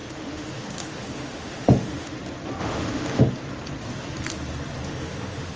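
Thin-shelled almonds being cracked open by hand: a few scattered small snaps, and two louder dull knocks about one and a half and three seconds in.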